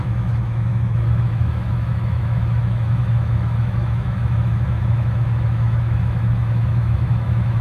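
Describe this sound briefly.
Steady low machine hum throughout.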